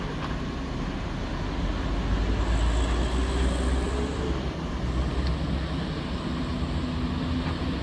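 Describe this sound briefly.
Heavy truck's diesel engine labouring in low gear as the truck pulls a tanker around a steep hairpin, its engine note steady and low with pitch changes several times as it works through the bend.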